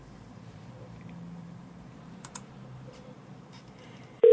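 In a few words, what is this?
telephone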